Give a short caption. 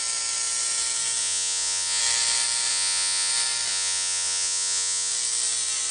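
Rotary-spark-gap Tesla coil running: a loud, steady buzz of fixed pitch from the gap firing, with the crackle of a small spark arcing between its two stacked toroids.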